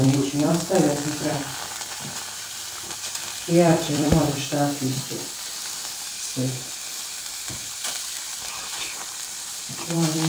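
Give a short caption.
Field mushrooms (Agaricus campestris) sizzling on aluminium foil on a hot stovetop, a steady soft hiss. A voice speaks briefly a few times over it.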